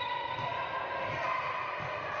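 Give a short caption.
Volleyballs being hit and bouncing on a hardwood gym floor: a string of irregular thuds echoing in the gymnasium, with players' voices calling over them.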